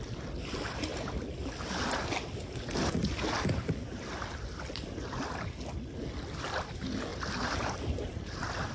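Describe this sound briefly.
Wood campfire burning on bare ground.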